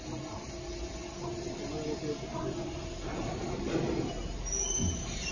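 Automatic toilet paper roll packing machine running: a steady mechanical rattle with a low hum, a brief high squeal about four and a half seconds in, and a couple of knocks near the end.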